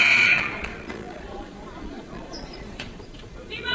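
Gym scoreboard horn sounding once, briefly, for about half a second: the signal that a timeout is over.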